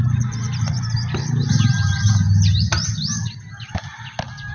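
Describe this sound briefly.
A basketball bouncing on an outdoor concrete court, sharp bounces at uneven intervals, with birds chirping and calling in the background.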